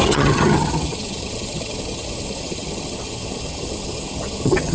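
A brief splash as a small snook is lifted out of the water beside the boat, then a steady high hiss of insects, with a few soft knocks near the end.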